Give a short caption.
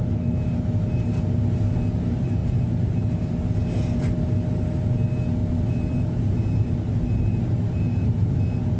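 Excavator diesel engine running steadily, heard from the operator's cab.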